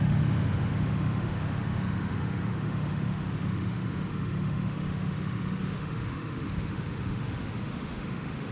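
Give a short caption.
Federal Signal STH-10 siren winding down after its test, now a low, steady hum nearly five minutes into its coast-down.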